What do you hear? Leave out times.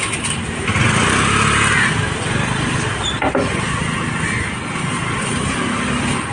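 Street traffic: a steady rumble of passing motor vehicles.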